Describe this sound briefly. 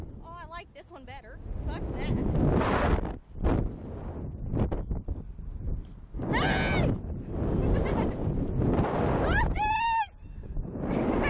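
Wind rushing and buffeting over an onboard microphone as a Slingshot reverse-bungee ride flings its riders about.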